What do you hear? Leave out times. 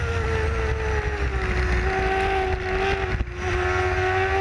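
Racing sidecar outfit's engine at full race pace.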